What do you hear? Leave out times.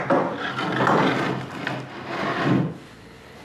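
Plywood board and steel bar clamps being handled against a wooden workbench: wood rubbing and sliding, with several irregular knocks and scrapes.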